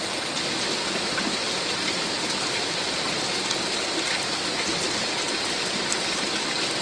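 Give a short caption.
Steady rushing noise like running water.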